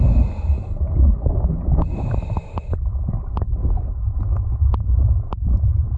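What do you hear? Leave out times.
Diver breathing underwater through a diving regulator.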